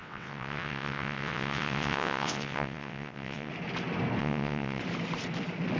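City street traffic noise: a steady rumble and hiss that swells in, with a couple of sharp knocks about two and a half seconds in.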